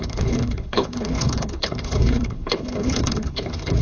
Bivilliers (Orne)
Église St-Pierre
La volée manuelle - mécanisme seul